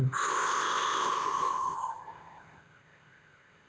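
A man breathing out slowly and audibly, a breathy rush that fades out after about two seconds.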